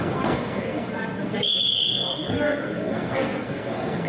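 A referee's whistle blown once, a single shrill blast about one and a half seconds in, stopping the wrestling bout. Crowd voices chatter underneath.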